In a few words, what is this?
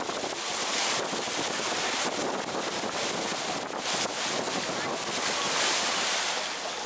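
boat wind noise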